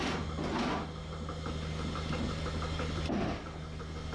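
Steady low machine hum, with a few short knocks in the first second and another a little after three seconds in.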